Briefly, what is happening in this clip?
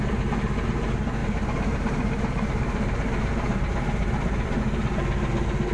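A fishing vessel's engine running steadily: a constant, unchanging low hum.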